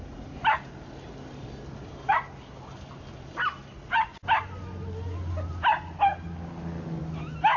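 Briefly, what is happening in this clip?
Dog barking during rough play: about fifteen short, sharp yips, often two or three in quick succession.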